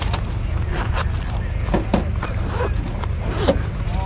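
Outdoor open-air hubbub: faint voices of people nearby, with a few short rustling and handling noises over a steady low rumble of wind on the microphone.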